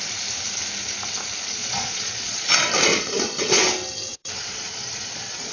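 Chopped tomatoes sizzling in hot oil in a kadai, a steady frying hiss. About two and a half seconds in, a louder stretch of metal clatter as a steel lid is handled over the pan, then the sound cuts out for an instant and the sizzle carries on.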